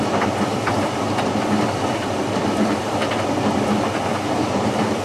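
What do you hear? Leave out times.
Hoover VisionHD condenser tumble dryer running a bone dry cycle. Its motor and fan run steadily under a faint rhythmic rumble as the drum turns the laundry, with scattered light clicks.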